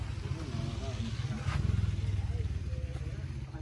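A motorbike engine running close by, a low rough rumble that swells to its loudest about two seconds in, under faint background talk.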